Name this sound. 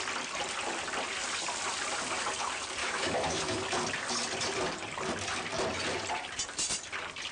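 water tap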